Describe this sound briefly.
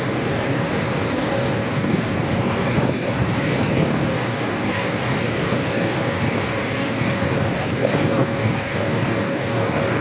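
Jet airliner's engines heard from the ground during a display flight: a steady, even rushing noise with no letup.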